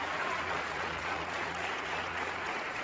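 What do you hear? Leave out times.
A church congregation applauding steadily, with low held notes faintly underneath.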